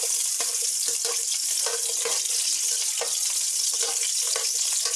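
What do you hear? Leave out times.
Diced onion, garlic and chopped vegetables sizzling in hot oil in a wide metal pan. The steady frying hiss starts as the onion goes in. Through it a slotted spoon clinks and scrapes against the pan again and again as the food is stirred.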